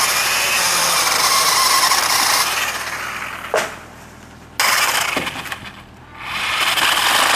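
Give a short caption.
Battery-powered pole saw chain cutting through tree limbs in three runs.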